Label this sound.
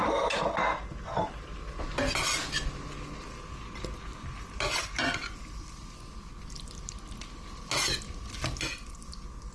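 utensil on pan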